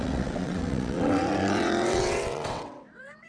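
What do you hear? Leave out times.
Dodge Hellcat's supercharged V8 heard from inside the cabin, pulling hard in several bursts.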